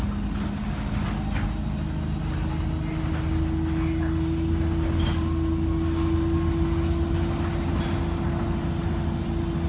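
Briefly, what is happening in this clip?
KMB bus engine and drivetrain running under way with a steady pitched drone that rises and falls in pitch a few times as the bus changes speed. Scattered rattles and knocks come from the bus body.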